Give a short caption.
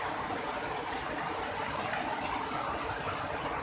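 Steady rushing noise with a low rumble.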